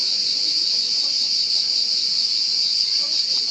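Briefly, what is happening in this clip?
A chorus of cicadas singing: one loud, steady, unbroken high-pitched buzz.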